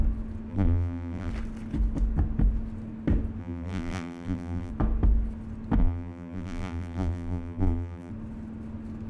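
A tarot deck being shuffled by hand: irregular soft slaps and clicks of cards dropping onto each other, some with a low thud of the hands or deck against the table, ending with cards being laid down.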